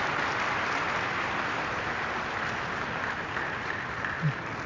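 Arena audience applauding the win at the end of a sumo bout: steady clapping that slowly fades away.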